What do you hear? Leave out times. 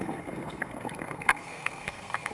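Underwater camera recording of a diver's scuba breathing.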